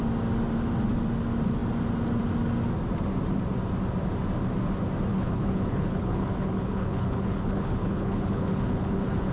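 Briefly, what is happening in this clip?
Mini John Cooper Works GP (R53) supercharged 1.6-litre four-cylinder running under sustained load at high autobahn speed, over a steady rush of road and wind noise.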